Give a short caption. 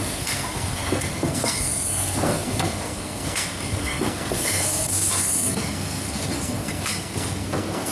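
Metal-bottle factory machinery: steady clatter and metal clinking.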